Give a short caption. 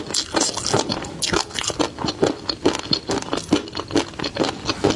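Close-miked chewing of a mouthful of flying fish roe (tobiko), the tiny eggs crunching and popping as a dense run of small crackly clicks.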